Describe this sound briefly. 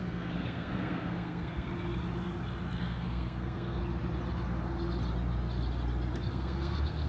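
A motor vehicle's engine running steadily close by.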